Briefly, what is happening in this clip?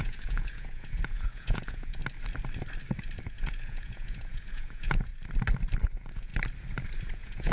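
Mountain bike riding fast down a dirt singletrack: tyre noise on the dirt with frequent irregular knocks and rattles as the bike goes over bumps, and a constant low rumble of wind on the microphone.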